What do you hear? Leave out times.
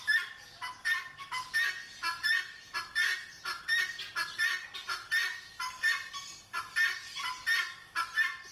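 Helmeted guinea fowl calling.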